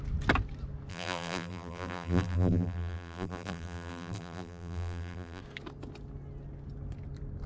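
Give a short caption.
Small outboard motor running with a steady low hum, with irregular knocks, clicks and rustles as mackerel are lifted aboard on a feather rig and unhooked in an inflatable dinghy.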